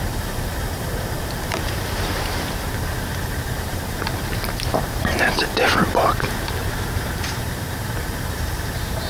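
Brief whispering about halfway through, a burst of short breathy syllables over faint steady background noise, with a single click shortly before.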